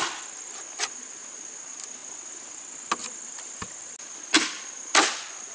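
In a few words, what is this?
hand saw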